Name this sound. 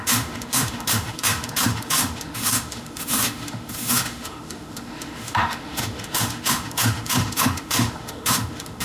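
knife chopping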